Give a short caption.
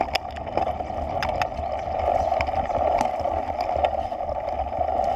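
Steady drone with a low rumble and scattered knocks and clicks: travel noise picked up while moving along a bumpy dirt trail.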